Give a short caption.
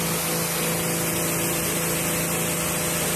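AiPower pressure washer running with its jet spraying water, a steady machine hum under the loud hiss of the spray.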